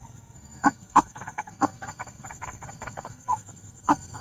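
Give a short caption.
White-breasted waterhen calling.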